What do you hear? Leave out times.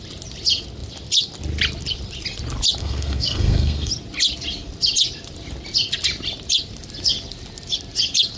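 A large flock of Eurasian tree sparrows chirping constantly in short, sharp, overlapping calls, with wings fluttering now and then as birds hop and fly in while feeding on the ground.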